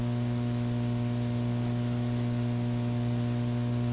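Steady electrical mains hum with a hiss underneath, unchanging throughout, with no other sound.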